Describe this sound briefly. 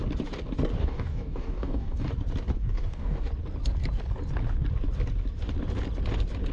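Mountain bike ridden over a rough gravel trail: a steady low rumble from tyres and frame, with many small rattles and clicks.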